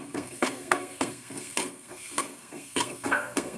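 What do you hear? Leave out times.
Stainless slotted spatula and spoon scraping and clanking against a wok while stirring a thick curry masala.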